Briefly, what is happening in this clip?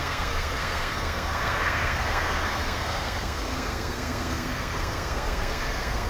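Thunderstorm outflow wind buffeting the microphone.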